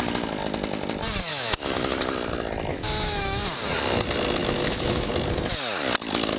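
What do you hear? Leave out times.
Chainsaw cutting through maple trunk wood, its engine revved up and down several times, with a couple of sharp knocks along the way.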